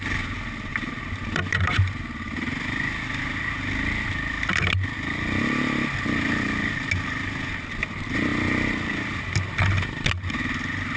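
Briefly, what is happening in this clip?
KTM enduro motorcycle engine running steadily on a rough woodland trail.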